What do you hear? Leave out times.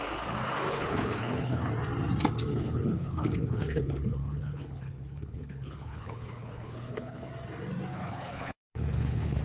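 Truck's diesel engine running at low speed over a rough, rutted mountain road, with the cab and body rattling and knocking sharply a few times.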